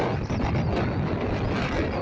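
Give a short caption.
Wind rushing over the microphone of a moving motorcycle, with the bike's engine running underneath.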